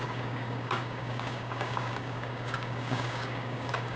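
Sheet of origami paper being folded and creased by hand: faint crinkles and small taps, with a sharper click about a second in and a soft rustle near three seconds. A low steady hum lies underneath.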